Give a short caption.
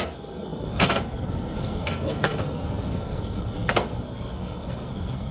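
A steady low rumble with a few short, sharp clicks and knocks scattered through it.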